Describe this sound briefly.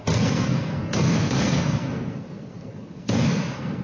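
Aerial firework shells bursting overhead.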